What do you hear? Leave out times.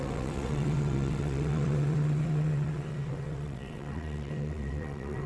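Diesel engine of an SA136-series multiple unit running under power as the train pulls out past the platform.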